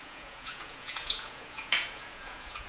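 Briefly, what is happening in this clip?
Open-mouthed chewing with wet lip smacks and mouth clicks as a man eats rice and boiled chicken with his fingers.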